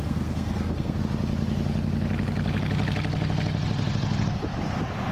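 Jet engines of a Jetstar Airbus A320 climbing overhead after takeoff, a steady low drone with wind noise on the microphone. The drone drops away about four and a half seconds in.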